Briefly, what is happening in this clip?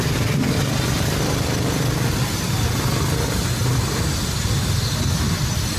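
A steady, low engine rumble.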